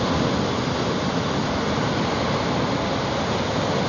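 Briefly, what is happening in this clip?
Rough sea surf rushing steadily, with wind blowing.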